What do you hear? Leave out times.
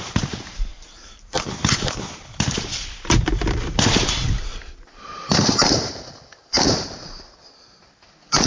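Smith & Wesson M&P Pro Core pistol shots fired in rapid strings, often as quick pairs, in a competition stage.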